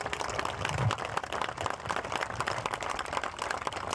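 Crowd applauding: many hands clapping in a dense, uneven clatter that thins out near the end.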